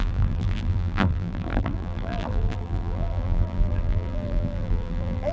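A low, steady rumble with scattered knocks and footsteps. From about halfway a dog whines in one long, wavering high tone that rises and falls.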